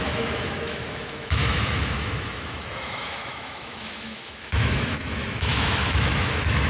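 A basketball being bounced on an indoor court floor before a free throw, each bounce a low thud that rings on in the large hall. There is one bounce about one and a half seconds in, then three closer together in the last few seconds.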